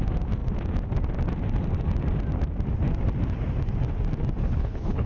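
Wind buffeting the microphone: a loud, steady low rumble with frequent sharp clicks.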